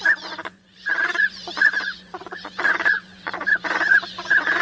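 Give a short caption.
Northern pintail ducks calling: series of short fluty whistles alternating with rasping quacks, with a faint steady low hum underneath.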